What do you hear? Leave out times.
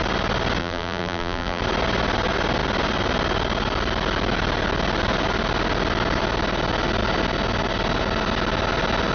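Helicopter engine and rotor running steadily, heard from inside the cabin: a constant drone with a few faint steady tones above it.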